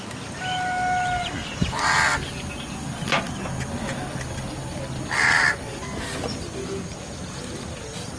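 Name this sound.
crow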